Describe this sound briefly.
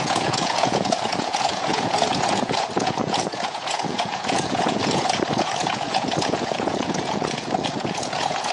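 Hooves of a large group of horses clip-clopping on a tarmac road at a walk, many overlapping hoofbeats in a continuous clatter.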